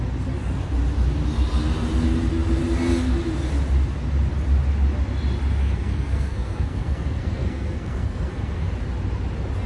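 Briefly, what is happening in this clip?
Road traffic on a busy city street: cars and trucks idling and moving, a steady low engine rumble.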